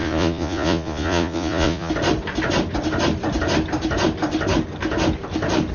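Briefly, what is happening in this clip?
Old stationary engine with a large flywheel running steadily under load, driving a flat belt to a wood saw.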